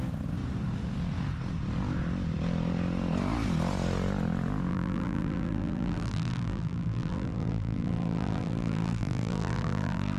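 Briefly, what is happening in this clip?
Dirt bike engines running hard as riders come through the course, the engine note rising and falling with throttle and gear changes.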